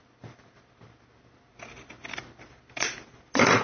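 Scissors snipping through cotton fabric to trim a freshly sewn seam: a few short cuts after a quiet start, with a sharp snip about three seconds in and the loudest cut just after it.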